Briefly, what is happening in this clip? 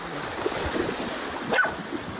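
Creek water rushing steadily while a dog whines eagerly for a thrown stick.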